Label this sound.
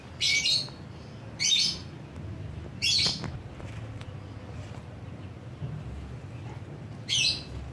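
bird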